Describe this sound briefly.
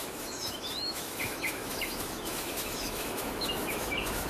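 Forest ambience of small songbirds chirping: many short high chirps and whistles, some sliding in pitch, scattered over a steady background hiss.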